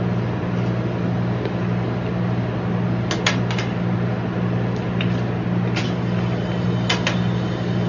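Metal spatulas clicking and scraping against a frozen steel ice pan and a paper cup as ice cream rolls are lifted and pressed into the cup: scattered sharp ticks, a pair about three seconds in and a louder pair about seven seconds in. Under it runs a steady low hum from the ice pan machine.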